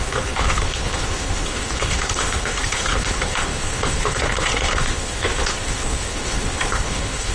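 Typing on a computer keyboard: irregular runs of key clicks with short pauses between them.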